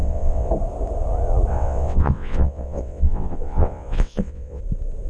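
Muffled sound of water through a camera housing held underwater: a low rumble with irregular knocks and clicks as the housing moves and breaks the surface.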